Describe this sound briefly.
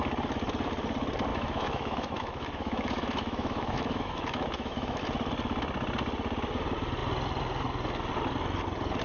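Enduro dirt bike engine running under load on a rough off-road trail, its revs rising and falling as the rider works the throttle.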